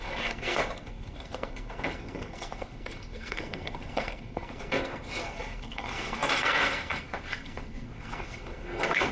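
Cardboard and plastic packaging of a Wi-Fi card being handled and opened: scattered light clicks and rustles, louder around six and a half seconds in.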